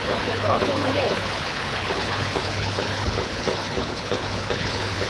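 Heavy rain falling steadily, with a low electrical hum from a short-circuit arc on a 10 kV power-line pole that comes and goes and stops about five seconds in.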